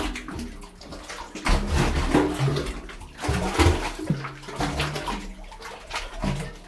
Satlia, Crete - opening in the rock filled with sea water
a hole in the rocks at the sea. waves pumping water into the opening form underneath the rocks. thumpy splashes, pipe like, juicy, metallic reverb.